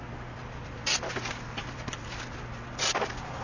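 Two short hissing swishes about two seconds apart, over a faint steady hum, as a plastic number plate is cleaned with a paper towel.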